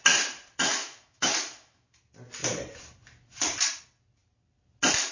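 Gas-blowback airsoft M4 firing about nine semi-automatic shots at an uneven pace. Each shot is a sharp crack of the gas valve and cycling bolt carrier, with a short echo of the small room after it.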